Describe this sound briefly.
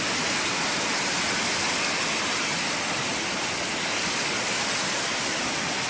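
Muddy floodwater rushing in a steady, dense rush of water.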